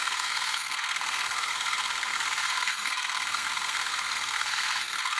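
Metal lathe boring out a steel bore, the boring tool cutting with a steady hiss, with a short high squeak about every two seconds. The cut stops suddenly near the end, the bore left short of the end of the hole.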